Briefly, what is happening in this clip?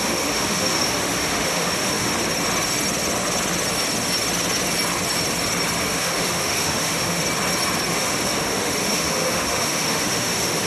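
Sikorsky S-64 Skycrane heavy-lift helicopter hovering low overhead during a crane lift: a loud, steady rotor and turbine din with a thin high whine running through it.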